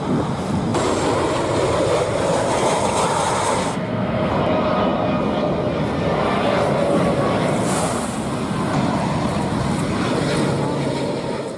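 Jet airliners flying low overhead on landing approach: loud, steady jet engine noise, changing abruptly twice as the footage cuts from one plane to the next.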